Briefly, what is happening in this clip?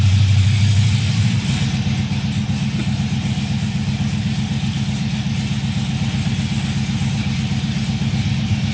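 Stock GM LS1 5.7-litre V8 running on open headers just after its first start. It runs unevenly.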